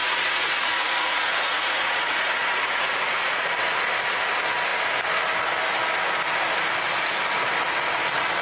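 Passenger cars of a steam excursion train rolling past at close range: a steady loud rush of wheels on rail, with a faint steady squeal running through it. A brief high squeak comes near the end.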